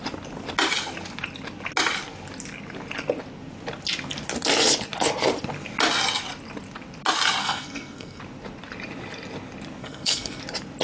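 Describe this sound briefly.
Close-miked eating: a metal spoon clinking and scraping against a dish in sharp, irregular clicks, between bouts of chewing seafood rice bowl.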